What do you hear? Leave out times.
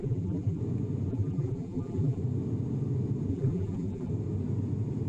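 Cabin noise of an ATR 72-600 turboprop in its climb: a loud, steady low drone from its Pratt & Whitney PW127 engines and six-bladed propellers.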